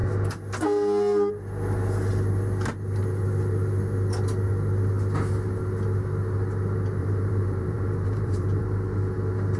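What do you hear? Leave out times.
Steady low rumble and hum of a locomotive running, heard from inside its cab.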